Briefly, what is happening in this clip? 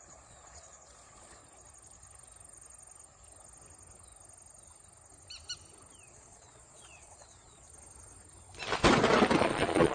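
Open-country ambience: a steady high-pitched insect drone with a few short bird chirps.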